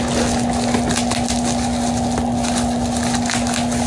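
Plastic bubble wrap crinkling as a small item is unwrapped by hand, with a few sharp crackles about a second in and again near the end. A steady low hum runs underneath.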